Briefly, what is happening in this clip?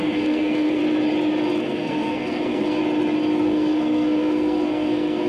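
Large-scale garden railroad model trains running, their QSI onboard sound system giving a steady engine drone.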